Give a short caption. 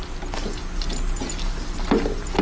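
Plastic spatula stirring chicken pieces in an enamel pot, with irregular knocks and scrapes against the pot's sides.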